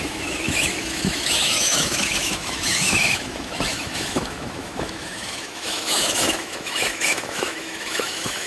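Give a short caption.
RC rock bouncer's motor and geared drivetrain, with its RC4WD R3 transmission and transfer case, whining in repeated bursts of throttle as it climbs dirt hills.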